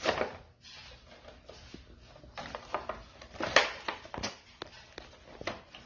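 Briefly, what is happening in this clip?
Plastic and cardboard toy packaging being pulled apart and handled.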